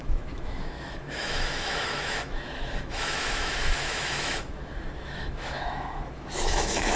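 Instant cup noodles being slurped off chopsticks: three long sucking hisses of a second or so each, about one, three, and six and a half seconds in.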